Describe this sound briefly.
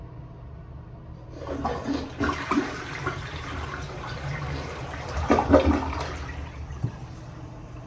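Crane Plumbing Elite elongated ADA toilet flushing.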